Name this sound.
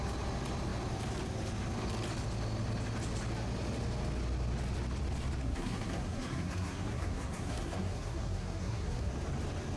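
bus engine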